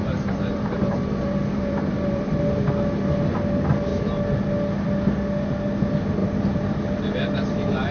stansted express
train from stansted airport to london city.
recorded july 18, 2008.